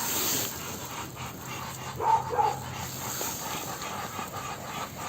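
Muscovy drakes squaring off, making faint breathy hissing sounds, with a brief sharper sound about two seconds in.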